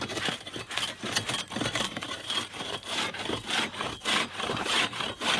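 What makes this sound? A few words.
ice saw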